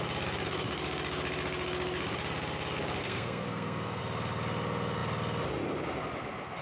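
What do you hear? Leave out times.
Small gasoline engine driving the hydraulic pump of a homemade excavator, running steadily with its note shifting as the hydraulics are worked.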